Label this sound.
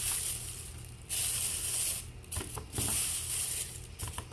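rustling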